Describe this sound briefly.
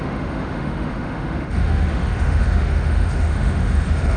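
Steady low rumble and hiss of a ferry under way.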